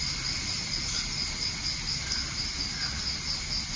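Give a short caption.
Insects chirring steadily: a continuous high whine over a quickly pulsing trill.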